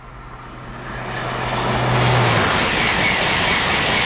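TGV Duplex high-speed train approaching and passing at speed: a rush of wheel and air noise that swells over about two seconds and stays loud as the double-deck cars stream past. A low hum fades out about halfway through, and a faint high whistle rides on top in the second half.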